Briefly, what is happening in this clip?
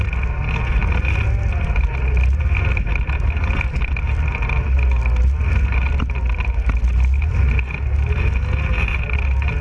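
ATV engine running under way, its pitch rising and falling as the throttle changes, over a heavy low rumble from riding the rough, muddy trail.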